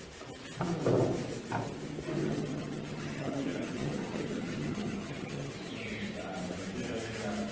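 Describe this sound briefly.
A wooden oar shaft being shaped and smoothed by hand.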